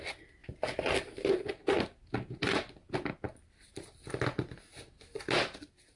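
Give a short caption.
Plastic packaging crinkling and clattering as it is handled, in a series of short irregular bursts.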